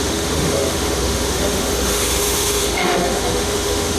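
CNC woodworking machining centre running with a steady hum and hiss. About two seconds in there is a short blast of compressed air, then a sharp clunk with a brief ring as its pneumatic saw-blade unit drops into working position.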